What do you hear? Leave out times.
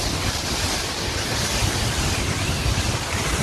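Wind buffeting the microphone.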